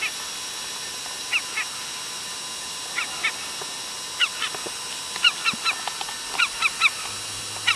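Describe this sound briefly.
Geese honking in the distance.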